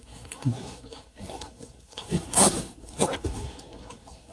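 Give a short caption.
Dog chewing and crunching on something, a steady run of small crunches and clicks.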